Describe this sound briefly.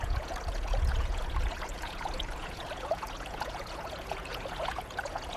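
Water trickling and flowing in a flooded rice paddy, a steady stream of small splashes.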